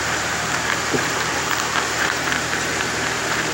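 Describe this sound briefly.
Chihuahua puppy eating dry kibble from a plastic bowl: irregular small clicks and crunches of kibble being bitten and knocked against the bowl, over a steady hiss. The puppy is new to hard food, and kibble falls from the sides of its mouth back into the bowl.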